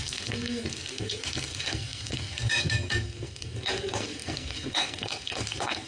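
Tadka of cumin, mustard seeds, garlic, curry leaves and dry red chillies sizzling and crackling in hot oil in a pan. In the second half, a metal spoon stirs and scrapes against the pan.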